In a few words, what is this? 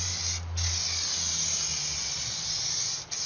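spray can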